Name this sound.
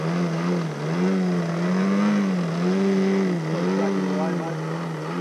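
model airplane engine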